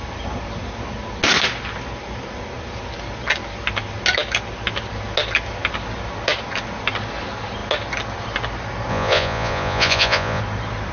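A single air pistol shot from a Crosman 1377: one loud sharp crack about one and a half seconds in. It is followed by a scatter of fainter, irregular sharp clicks.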